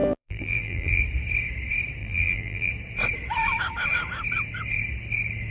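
A cricket chirping steadily, about two chirps a second, with short high wavering whines from a dog a little past halfway and again near the end.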